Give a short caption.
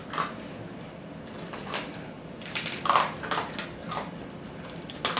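A schnauzer eating dry kibble from a bowl: irregular sharp crunches, a dozen or so, some in quick pairs and small clusters.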